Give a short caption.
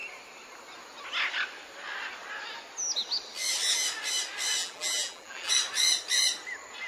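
Tropical jungle birds calling over a steady background hiss: whistled chirps and gliding notes from several birds.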